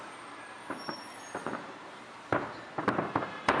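Fireworks shells bursting at a distance: a string of sharp booms with echo. A few lighter pops come in the first half, then a heavier cluster of bangs in the last second and a half.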